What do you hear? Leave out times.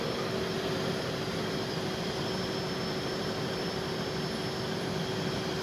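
Cummins KTA50 V16 turbocharged diesel engine of a 1500 kVA generator set running steadily, fully warmed up, as one loud even hum with no breaks.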